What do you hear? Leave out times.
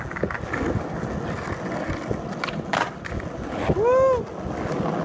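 Skateboard wheels rolling over rough asphalt, with a few sharp clacks of the board.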